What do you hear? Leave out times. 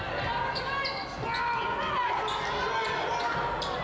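A basketball being dribbled on a hardwood court.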